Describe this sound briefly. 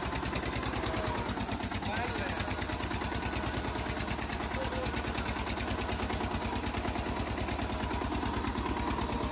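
Eicher tractor's diesel engine running as it is driven along, with a fast, even exhaust beat.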